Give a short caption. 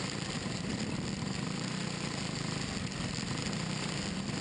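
Dirt-track race car's engine running hard at racing speed, a loud steady drone heard from inside the cockpit.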